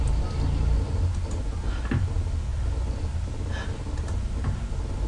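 Steady low background rumble, with a few faint clicks about one and a half, three and a half and four seconds in.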